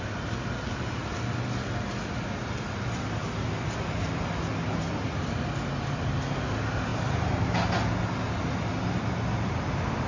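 Steady low mechanical hum, like a running engine, over an even background rumble, with a brief rasp about seven and a half seconds in.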